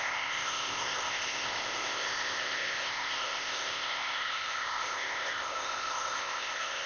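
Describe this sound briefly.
Business-jet turbofans running with a steady high whine.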